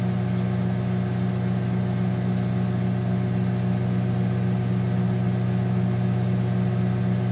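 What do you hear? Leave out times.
Hamilton Beach microwave oven running mid-cycle: a steady low hum that does not change.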